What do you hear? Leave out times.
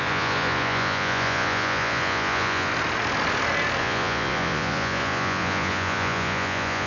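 FIAT (New Holland) 480 tractor's three-cylinder diesel running steadily under PTO load, driving a wheat thresher, with a steady high whine over the engine's drone.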